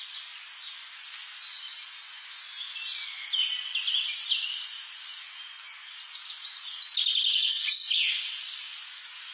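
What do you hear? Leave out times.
European robin singing in short, high-pitched phrases of trills and warbles with pauses between them.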